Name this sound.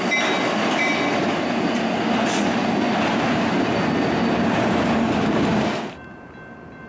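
train horn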